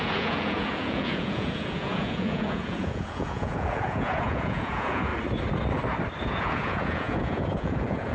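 Jet engine noise from a formation of four fighter jets flying overhead: a loud, steady rushing rumble.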